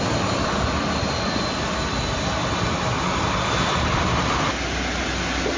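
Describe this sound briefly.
Steady noise of jet aircraft and ground equipment on an airport apron.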